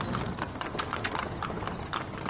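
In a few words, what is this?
horse hooves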